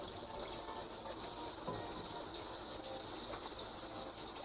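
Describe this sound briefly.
Masala with fresh yogurt sizzling steadily in hot oil in a karahi, an even hiss: the yogurt's water being fried off on high flame.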